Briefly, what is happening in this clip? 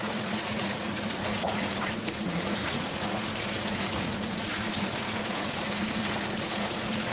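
Thick tomato sauce simmering and sizzling steadily in a frying pan, with a few light knocks of a wooden spatula against the pan as fried tilapia are turned in the sauce.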